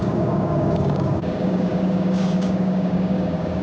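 Steady vehicle engine hum with a few held low tones.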